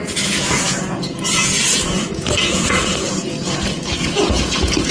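A silicone spatula stirring thick cookie dough in a stainless steel mixing bowl: soft scraping, with several light knocks against the bowl in the second half.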